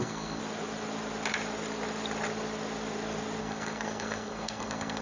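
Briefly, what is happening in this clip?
A few short, sharp clicks and light rustles as a strand of chair cane is threaded over and under the woven cane and pulled through. A steady electrical hum sits underneath.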